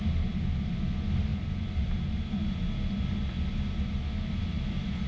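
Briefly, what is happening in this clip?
Steady low rumble inside an airliner's cabin as the jet rolls along the runway just after touchdown.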